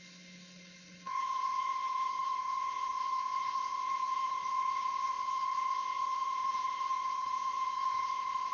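Emergency weather alert tone, in the style of NOAA Weather Radio's 1050 Hz warning alarm: a single steady, high-pitched tone starts about a second in after a low hum and hiss, and holds unbroken. It signals that a tornado warning broadcast is about to be read.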